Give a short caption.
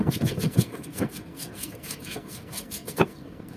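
Bedding rustling and flapping as a blanket is shaken out and a bedsheet is spread and smoothed over a bed.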